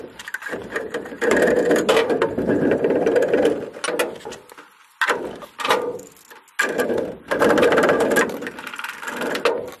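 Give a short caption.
Hand-tool work on the furnace's gas pipe fitting.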